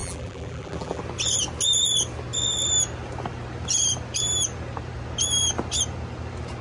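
A live feeder rat squeaking in distress while held in feeding tongs: about eight short, high-pitched squeaks spread over several seconds, some in quick pairs, over a low steady hum.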